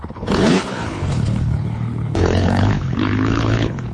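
Dirt bike engine revving hard, with a quick rising rev about half a second in, then held at high revs for over a second near the end as the bike launches off a jump.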